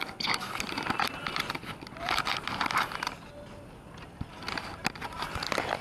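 Irregular knocks, scrapes and rustles of an action camera being handled and bumped, its body rubbing against skin and clothing close to the microphone.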